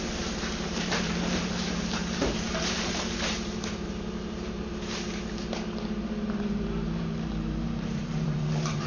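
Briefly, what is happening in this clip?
Hydraulic garbage press running.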